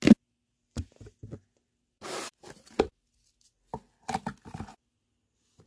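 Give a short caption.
Cardboard pieces of a homemade cardboard coffee machine being handled and pushed: irregular scrapes, rustles and knocks.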